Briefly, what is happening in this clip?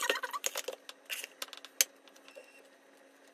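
Metal spoon scraping and squeaking against a plastic jug and a glass dish while thick cream is scooped out and spread, in several bursts. In between come light clicks and taps as dry biscuits are laid into the glass dish.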